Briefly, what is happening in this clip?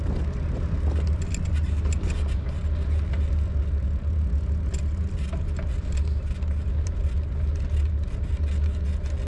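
Steady low rumble from a bicycle ride recorded on a handlebar-mounted camera: wind on the microphone and the bike's vibration as it rolls over paving, with frequent small clicks and rattles from the bumps.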